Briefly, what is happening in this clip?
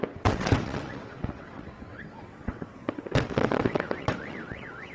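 Fireworks bursting in an irregular series of sharp bangs and crackles.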